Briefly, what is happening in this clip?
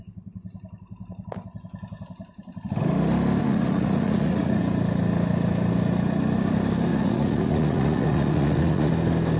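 Motorcycle engine running on the move, its pitch rising and falling with the throttle, with wind rushing over the microphone.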